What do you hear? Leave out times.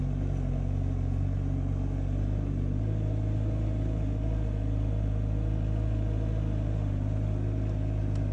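A few knocks and rustles.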